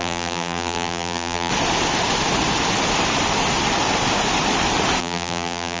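Mountain stream rushing steadily over rocks and across a stone slab: a continuous loud rush of water.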